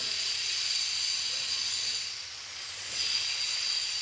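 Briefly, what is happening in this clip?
Wire-feed (MIG) welding arc sizzling steadily as angle iron is welded onto a steel bumper.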